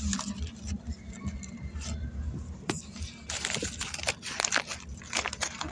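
Irregular rustling and crackling, many short clicks over a low rumble, growing busier in the second half.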